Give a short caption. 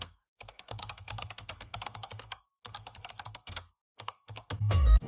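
Computer keyboard typing: rapid key clicks in about four bursts with short pauses between them, matching on-screen text being typed out.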